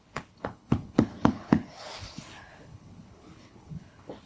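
Series of about eight sharp knocks in quick succession over the first two seconds, louder toward the end of the run, as a peg holding the robot mower's perimeter wire is fastened into the ground; two fainter taps near the end.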